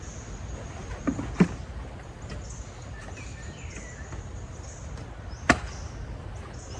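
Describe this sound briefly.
Occasional sharp knocks and clatter of camp gear being handled at a folding table.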